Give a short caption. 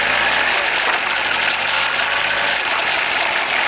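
Kawasaki ZZ-R1100's inline-four engine running at low speed in traffic under steady wind and road noise.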